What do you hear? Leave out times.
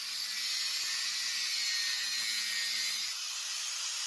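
Angle grinder with a cut-off disc cutting into a rusted steel drill chuck: a steady, loud, high grinding hiss of the disc in metal.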